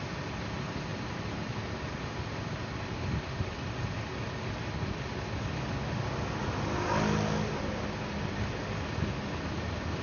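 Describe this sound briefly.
Steady rumble of motor vehicles and traffic.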